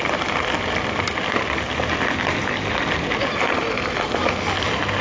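Electric bike rolling along a path: a steady rush of tyre and wind noise with frequent small clicks and rattles.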